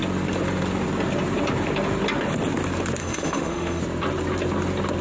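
Engine of a tracked excavator running steadily as the machine travels, with irregular clanks from its steel tracks. The sound cuts off suddenly near the end.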